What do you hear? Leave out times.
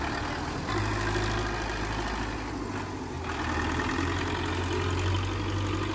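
Belarus tractor's diesel engine running under a front loader, with the engine speed dropping and picking up again a few times.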